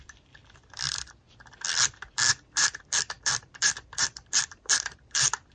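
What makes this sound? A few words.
ratchet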